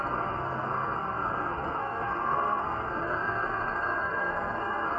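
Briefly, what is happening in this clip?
Metal lathe taking a heavy facing cut across a spinning aluminium part, the tool peeling off long stringy chips. A steady, unbroken cutting noise over the running machine, with a faint whine in it.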